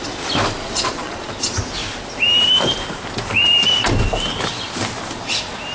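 Two short, high whistled chirps about a second apart, from a bird, over scattered light knocks, with a sharp thump a little past three and a half seconds in as the loudest sound.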